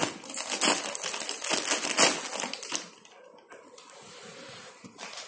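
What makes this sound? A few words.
plastic packet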